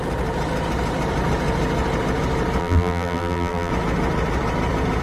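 A vehicle engine idling steadily: a constant low hum with a faint, even whine above it.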